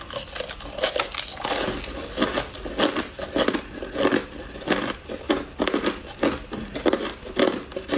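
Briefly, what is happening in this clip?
Close-miked crunching of ice between the teeth. Hard clear ice cubes are bitten loudly.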